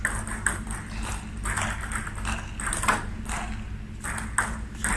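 Table tennis rally: the celluloid-type ball clicking sharply off the players' bats and the table in quick alternation, about two to three clicks a second.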